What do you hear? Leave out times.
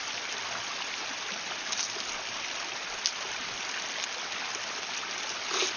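A creek running over stones: a steady rush of flowing water, with a few faint clicks scattered through it.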